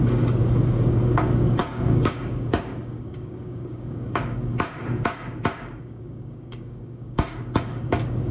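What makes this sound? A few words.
drill press, hammer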